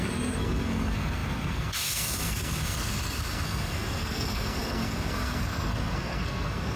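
Busy city road traffic: a steady low rumble of passing vehicles, with one sudden sharp hiss about two seconds in.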